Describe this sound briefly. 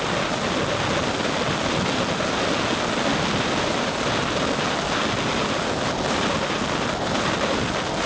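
In-flight audio from the onboard camera of an RC plane: a steady, loud rush of wind over the microphone, with the plane's brushless outrunner motor and 8-inch propeller running underneath it without a break.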